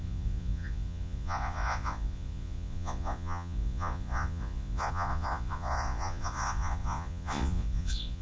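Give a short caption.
Pointed craft-knife blade scraping and scoring a thin metal disc in short strokes, with several sharp clicks.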